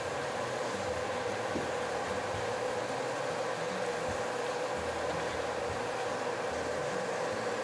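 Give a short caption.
Battered shiitake mushroom pieces deep-frying in a wok of hot oil, a steady sizzle over a steady hum, while they are fried until their water is driven out and they turn crisp.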